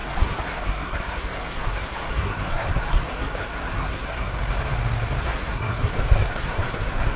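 Cellkit 858DP hot air rework gun running, its fan blowing a steady rush of hot air out of the nozzle onto a tissue, with a low rumble that rises and falls.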